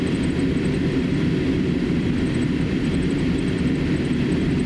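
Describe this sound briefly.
Steady low rumble inside the cabin of a Boeing 787-8 airliner as it taxis, from its engines at taxi power and the cabin air system.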